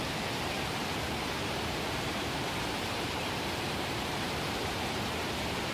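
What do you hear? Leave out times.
Waterfall up close: many thin streams of water pouring over a mossy rock ledge and splashing below, a loud, steady rushing hiss.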